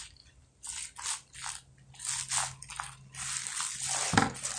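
Plastic bag crinkling in a run of short rustles as a block of wet clay is unwrapped and pulled out of it, with one duller knock near the end.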